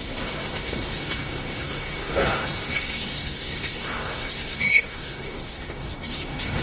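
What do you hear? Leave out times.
Shower water pouring steadily from an overhead shower head and splashing on a stone floor.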